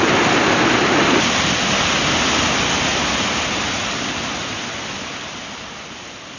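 Steady rush of a waterfall and fast creek water pouring into a pool. The sound changes abruptly about one and a half seconds in, then slowly fades out.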